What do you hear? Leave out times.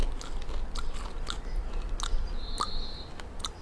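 A person biting and chewing the tip of an arm of a deep-fried Amur starfish: a run of irregular sharp crunches. It chews gritty, like sand, rather than crisp.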